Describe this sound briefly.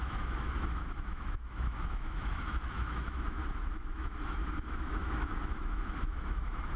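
Wind buffeting a GoPro's microphone on a fast run down a ski piste, a heavy low rumble.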